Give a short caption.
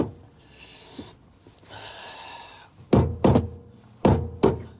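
A corroded Westfalia detachable tow bar being knocked and shaken to free it from its seized, rusted socket.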